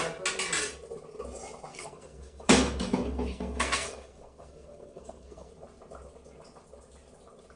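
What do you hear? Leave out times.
Metal cookware clattering: a glass pot lid with a steel rim is lifted off a stainless-steel pot and set down, and a metal ladle clinks and scrapes against the pot as the soup is stirred.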